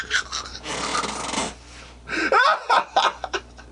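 A man laughing hard in bursts: a breathy, unvoiced stretch about a second in, then louder pitched bursts of laughter past the middle.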